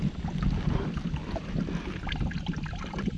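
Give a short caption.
Wind buffeting the microphone over water lapping at a plastic kayak, with small scattered knocks and clicks of handling on the boat.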